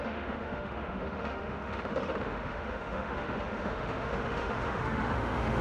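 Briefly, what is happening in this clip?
LMS Black 5 steam locomotive 45212 working a train up a bank in the distance.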